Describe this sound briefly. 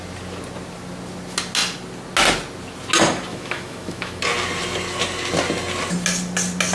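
Spatula stirring and scraping thick frosting around a stainless steel mixing bowl, in a quick uneven run of scrapes and clicks.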